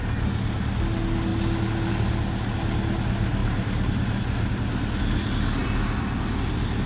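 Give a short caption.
Piston engines of a Partenavia P.68 twin idling steadily on the ground, a constant low drone with the propeller turning.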